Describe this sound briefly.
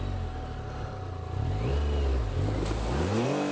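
Triumph Explorer XCa motorcycle's three-cylinder engine riding along a rough trail.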